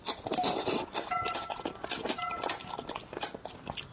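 Close-miked eating: a person chewing and sucking spicy braised fish off the bones, with rapid irregular wet mouth clicks and smacks and two brief squeaky tones in the middle.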